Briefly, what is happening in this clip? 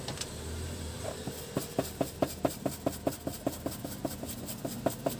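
A brush scrubbing thinner over the solder side of a circuit board.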